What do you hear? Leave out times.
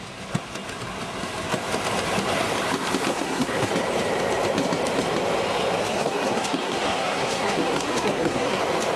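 Steam tank locomotive Wa 165 approaching and passing close by with its passenger carriages, growing steadily louder, with wheels clicking over the rail joints.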